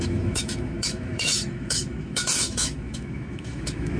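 A metal spoon scraping and knocking against a metal cooking pot in short, sharp strokes, about two a second, as boiled taro stems are pushed out into a plastic colander.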